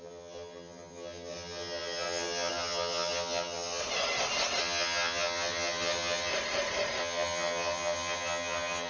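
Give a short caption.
Motors and gearboxes of a radio-controlled CAT 5110 model excavator whining as it digs.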